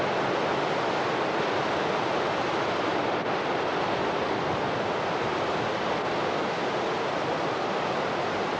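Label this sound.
floodwater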